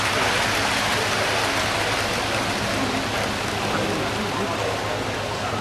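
Steady hubbub of a crowd of visitors: an even, continuous hiss of many overlapping voices and movement, with a faint low hum underneath.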